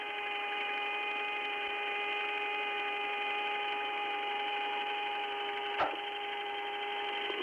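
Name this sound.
radio hum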